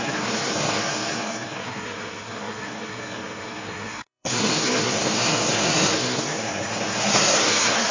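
Ocean surf washing in over rocks and up a pebble-and-sand beach as a steady, full wash of noise. It cuts out for an instant about halfway, then comes back louder, with a wave surging loudest near the end.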